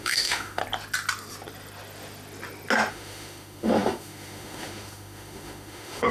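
Scattered small clicks and knocks of hands at work: an egg broken open over a glass mixing bowl of flour, its empty shell set down in a small glass egg cup, and a wooden spoon taken up in the bowl. The sharpest knocks come about two and a half seconds in and just before the end.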